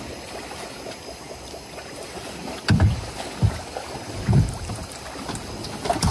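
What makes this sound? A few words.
boat hull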